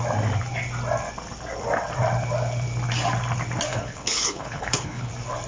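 Pot of vegetable stew simmering while a metal ladle stirs it, clinking sharply against the pot several times in the second half, the loudest clink near the end. A steady low hum runs underneath.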